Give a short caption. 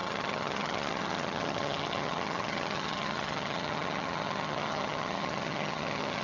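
Schweizer 300 helicopter running steadily as it lifts off the pad into a low hover: a four-cylinder Lycoming piston engine and main rotor at a constant pitch.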